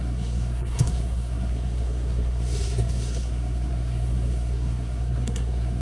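A few scattered computer keyboard and mouse clicks over a steady low electrical hum.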